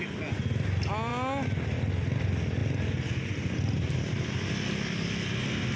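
Kawasaki Rouser's electric starter motor whirring without turning the engine over: the Bendix drive's spring has sunk, so the starter spins without engaging the flywheel. A brief rising tone, like a voice, comes about half a second in.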